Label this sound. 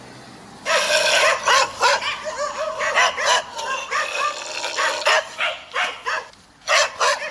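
dog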